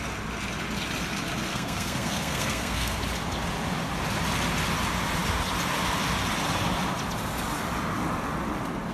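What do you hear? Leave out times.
Street traffic on a wet road.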